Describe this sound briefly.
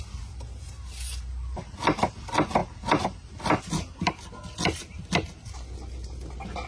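Kitchen knife slicing shallots on a wooden chopping board.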